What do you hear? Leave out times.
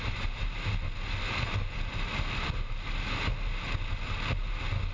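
Offshore powerboat running steadily at speed: its engine drone is mixed with heavy wind buffeting on the deck-mounted microphone, which flickers rapidly in level.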